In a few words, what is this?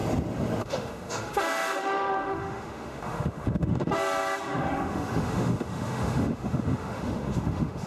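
train horn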